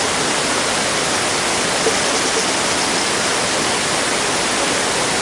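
Steady, even hiss of background noise, with one faint short tick about one and a half seconds in.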